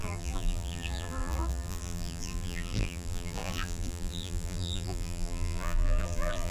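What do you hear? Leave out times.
Rhode Island Red hens clucking with many short, repeated calls as they forage.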